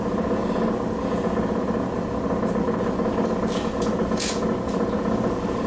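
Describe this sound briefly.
Steady mechanical hum of a kitchen range hood's exhaust fan running.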